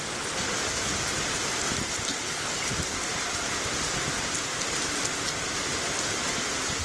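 Heavy rain pouring steadily onto paving and grass, a dense even hiss of splashing drops that cuts in suddenly from silence at the start.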